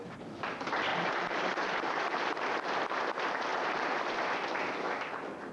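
Audience applauding: many people clapping at once, starting about half a second in and dying away near the end.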